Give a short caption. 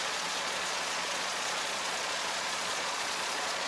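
ANR460 rice combine harvester running steadily as it cuts and takes in flattened, lodged rice, a dense machinery roar over a steady engine hum.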